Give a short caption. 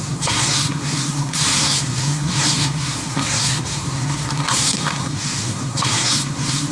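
Hands crumbling and rubbing dry sand-cement chunks: repeated gritty swishes.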